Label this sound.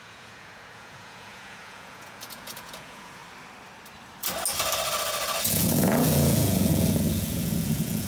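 car engine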